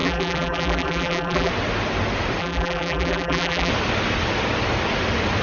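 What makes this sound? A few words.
fan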